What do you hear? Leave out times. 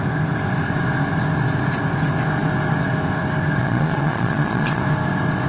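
A steady machine drone with a constant hum that does not change, with a few light clicks and clanks on top.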